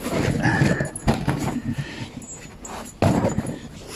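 A greyhound shifting about on a duvet, the bedding rustling with small scuffs and clicks, and one sharp knock a little after three seconds in.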